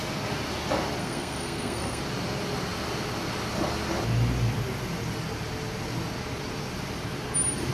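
Diesel engine of a Komatsu 16-ton forklift running steadily as the forklift works its forks into steel fork extensions. There is a brief low thump about four and a half seconds in.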